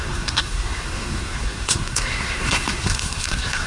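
Small kindling fire of fatwood shavings and feather sticks crackling as dry wood chips are laid onto it by hand: scattered small clicks, with one sharper snap about two seconds in.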